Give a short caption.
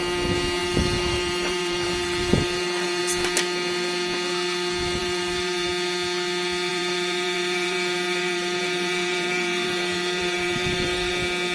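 Air compressor running with a steady buzzing hum, feeding a spray gun, with a few faint clicks.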